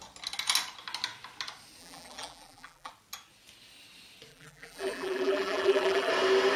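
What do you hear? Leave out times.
A few clicks and knocks of handling parts on the mill.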